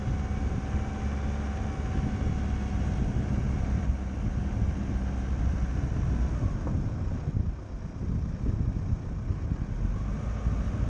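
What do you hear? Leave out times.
VW T6 camper van driving downhill: steady road and engine rumble, with wind buffeting the microphone.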